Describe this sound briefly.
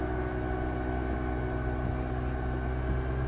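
Boat motor running with a steady hum.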